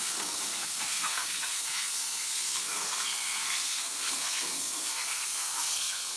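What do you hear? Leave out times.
Steam cleaner wand jetting steam over a car's engine bay.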